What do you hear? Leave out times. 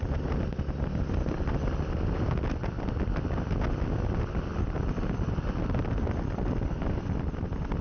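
Freightliner Classic's Detroit diesel engine running steadily at highway cruise, heard from outside the cab with wind rushing over the microphone.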